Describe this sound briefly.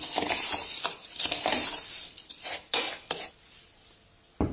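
A metal spoon scraping and clinking inside a plastic blender bowl as it stirs gritty crushed Oreo crumbs with melted butter, in irregular strokes.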